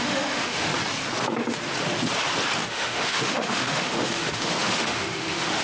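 Heads of napa cabbage being split and pulled apart by hand: a steady crisp rustle and crackle of leaves, with several sharper crunches.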